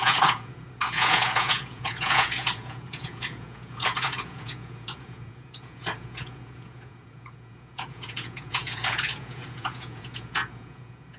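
A metal measuring spoon clinking and scraping as it scoops cornstarch from its container, with rustles of the box. The sounds come in irregular clusters of short clicks and scrapes, thinning out toward the end.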